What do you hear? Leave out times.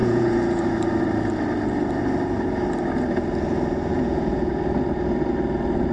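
Formula Vee racing car's air-cooled Volkswagen flat-four engine running hard at racing speed, heard from the car itself through a waterproof camera case.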